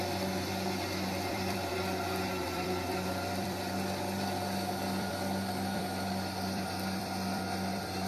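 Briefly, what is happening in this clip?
Compact tractor's diesel engine running under load while driving a rotary tiller, with a high whine above the engine note.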